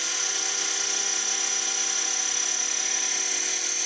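Propeller motor of a handheld LED flying spinner toy running at full speed: a steady, high-pitched whir.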